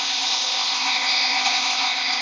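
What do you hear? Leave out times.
Milwaukee cordless oscillating multi-tool cutting into a bolt clamped in a vise: a steady, loud buzzing hum.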